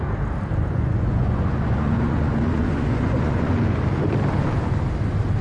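City street ambience: a steady low rumble of road traffic.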